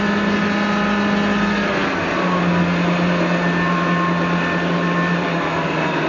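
Sound module in a radio-controlled Yak-12 model playing a simulated piston aircraft engine: a steady drone that steps down in pitch about two seconds in and again near the end. Thin high whines run above it.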